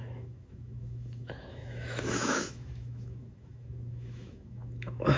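A woman sniffling as she cries with a cold: a long breathy sniff about two seconds in and a shorter one at the very end.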